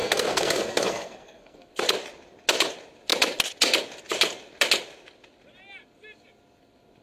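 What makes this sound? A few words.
gunfire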